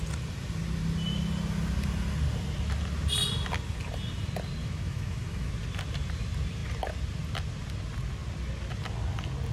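A dog eating dry kibble from a plastic bowl, scattered small crunches and clicks over a steady low rumble, with one sharper click about three seconds in.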